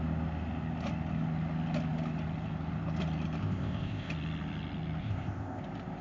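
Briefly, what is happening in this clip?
Kubota U35 mini excavator's diesel engine running steadily under hydraulic load as the bucket drags soil to shape a slope, with scattered sharp knocks from the working arm and bucket.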